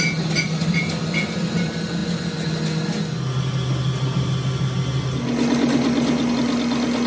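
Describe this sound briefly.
Metal lathe running, turning down an excavator bucket pin built up with weld beads.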